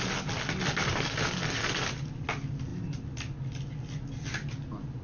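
Trading cards and packaging handled on a table: a dense run of light rustles and clicks for about the first two seconds, then scattered single clicks and taps.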